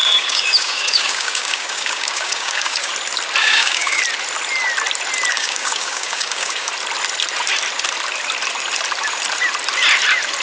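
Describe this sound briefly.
Steady trickling, running water.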